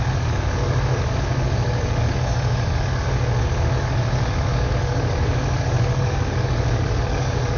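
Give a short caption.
Steyr 964 Turbo tractor's diesel engine running steadily under load while it pulls and drives a JF-Stoll twin-rotor hay rake.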